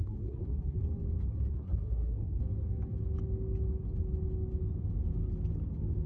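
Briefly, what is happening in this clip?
Airbus A321-200 jet engines and airflow heard from inside the passenger cabin as the airliner slows after landing.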